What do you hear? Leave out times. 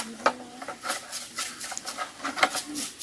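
Small clicks, taps and scrapes of a paintbrush and a chainsaw part against a plastic tray as the part is scrubbed in cleaning liquid, with hens clucking in the background.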